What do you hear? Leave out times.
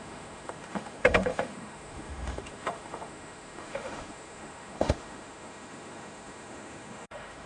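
Scattered knocks and clatter of flat stones and a wooden pole being handled and set down.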